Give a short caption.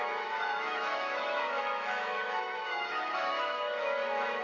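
Church tower bells change ringing: the bells strike one after another in rows that step down in pitch, repeating without a break.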